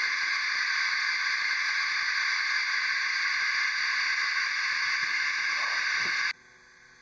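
Kiss BR 98.7 gauge 1 model steam locomotive's sound system playing a loud, steady steam hiss that cuts off suddenly about six and a half seconds in. Two short chuffs about half a second apart follow as the locomotive pulls away.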